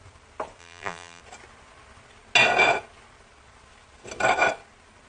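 A small cup knocking and scraping against a glass mixing bowl while it scoops up cake batter. There are two light taps about half a second apart, then two short, louder scrapes about two seconds apart, the first the loudest.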